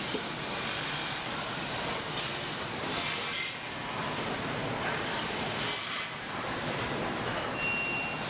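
Engine assembly line noise: a steady mechanical din with short hissing bursts and clatter from hand and pneumatic tools, and a brief high tone near the end.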